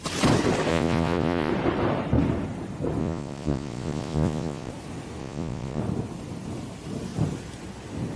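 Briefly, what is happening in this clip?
Thunder from a close lightning strike.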